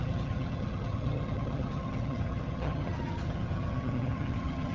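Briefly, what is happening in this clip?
Fiat-Allis backhoe loader's diesel engine idling steadily.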